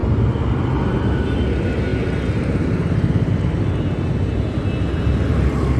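Yezdi Roadster motorcycle riding through city traffic: a steady low engine rumble mixed with road and wind noise.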